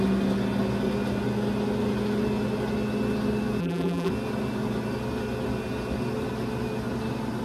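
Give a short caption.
Countertop electric blender running steadily, its motor humming evenly as it blends pineapple and cucumber into juice.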